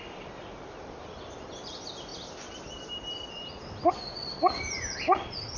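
Male satyr tragopan starting its courtship call: a series of short, sharp calls that begins about four seconds in, repeating roughly every half second and quickening. Thin high chirps and whistles from small birds sound faintly behind it.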